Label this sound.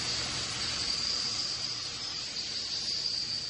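compressed air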